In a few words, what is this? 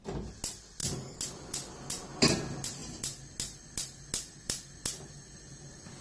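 knock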